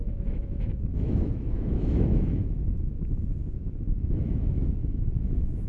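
Wind rushing over the microphone of a selfie-stick action camera on a tandem paraglider just lifting off, a loud, steady low rumble that swells twice.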